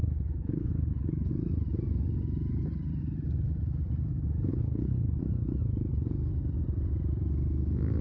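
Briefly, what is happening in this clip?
Dirt bike engine running under way on the trail, its pitch rising and falling as the throttle changes, with knocks and rattles from the bike over the ruts.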